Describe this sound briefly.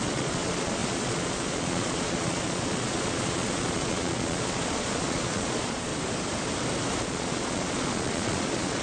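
Maskinongé River waterfall and rapids rushing loudly over rock: a steady, dense wash of falling and churning water.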